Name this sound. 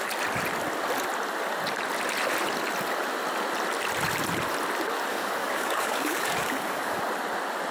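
river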